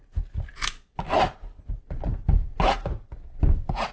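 Basketball trading cards being flipped through by hand: a run of short, irregular swishes and taps as card after card slides off the stack.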